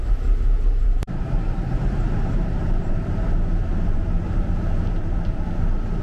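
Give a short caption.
Freightliner cab-over semi truck's diesel engine running steadily as it drives, heard from inside the cab, with a faint steady whine above the low rumble.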